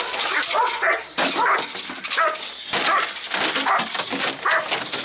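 German Shepherd barking repeatedly, about two barks a second, in agitation at a man with a stick while held back on a leash, as in protection training.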